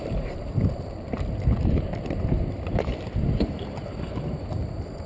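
Inline skates striding and rolling hard on an outdoor rink surface, with irregular low thumps and wind buffeting the body-worn microphone, and one sharp knock about three seconds in.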